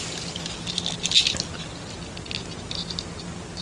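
Die-cast model Mustangs handled in the fingers: faint scattered clicks and rattles of metal and plastic, with one sharper click about one and a half seconds in.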